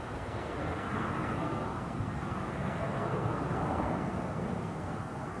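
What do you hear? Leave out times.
Four-engined British Aerospace Avro RJ100 jet airliner climbing out just after take-off: a steady rushing jet roar from its Honeywell LF 500-series turbofans.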